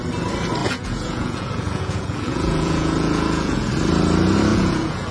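Royal Enfield Bullet's single-cylinder engine running with a quick, even beat, getting louder for a couple of seconds about halfway through as the bike moves off.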